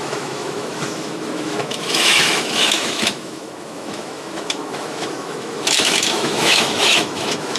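Fabric curtain rustling as it is brushed aside, in two bursts of rustling a few seconds apart, with a few small clicks and knocks of handling.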